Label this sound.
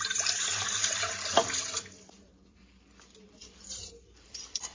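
pouring water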